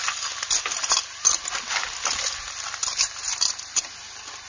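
Clams in their shells being stirred with a metal ladle in an aluminium pot: the shells clatter and scrape against each other and the pot in irregular clicks, thinning out after about three seconds.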